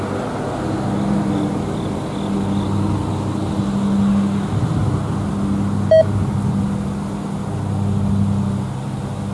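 Freight train of loaded coke hopper cars rolling away into the distance: a steady low rumble with a hum. A single short beep a little past halfway, and a few sharp clicks near the end.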